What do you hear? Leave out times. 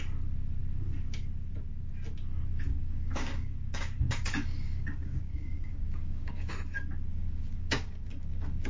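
Scattered light clicks and taps of a small metal screw and hex key against the 3D-printed plastic mount and metal carriage of an Ender 3 printer's hotend as the screw is fitted by hand. A steady low hum sits underneath.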